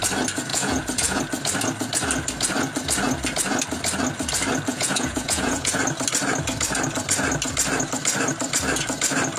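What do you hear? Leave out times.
Old stationary diesel engine running steadily at an even, unchanging beat.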